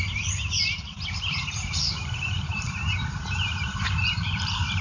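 Small birds chirping and twittering on and off, over a steady low rumble.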